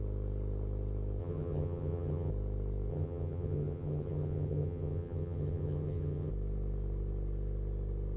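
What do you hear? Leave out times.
A 10th-generation Honda Accord's four-cylinder engine idling steadily through a Thermal R&D 3-inch aftermarket exhaust with quad tips, heard at the tailpipes as a low, even drone.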